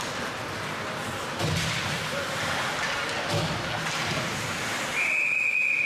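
Hockey rink ambience with spectators' voices, then a referee's whistle: one steady blast of about a second and a half, a little past four and a half seconds in.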